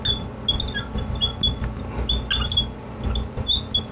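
Neon marker squeaking on a glass lightboard while writing: a loud marker giving a quick, irregular string of short, high squeaks with each stroke.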